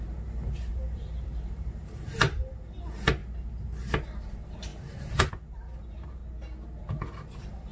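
Kitchen knife cutting a vegetable on a plastic cutting board. The blade knocks sharply on the board a few times, four loud strokes about a second apart in the middle and fainter ones near the end.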